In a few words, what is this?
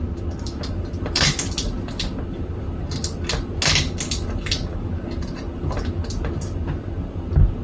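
bat wrapping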